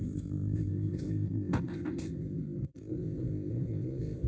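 Steady low hum of an airliner cabin in flight, with a few faint rustles in the first half. The hum drops out for an instant about three seconds in, then resumes.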